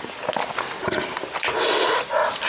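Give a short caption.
Close-up eating sounds of a person eating spicy chicken wings and drumsticks by hand: wet chewing and mouth smacking, broken by sharp clicks and a few longer crunchy bites.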